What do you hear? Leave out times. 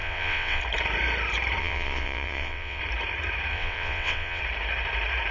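Honda CRF250 dirt bike's single-cylinder four-stroke engine running while being ridden, under heavy, steady wind rumble on the microphone. Scattered sharp knocks come through as the bike goes over the rough road surface.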